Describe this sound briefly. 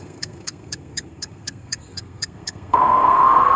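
A crow cawing a few times.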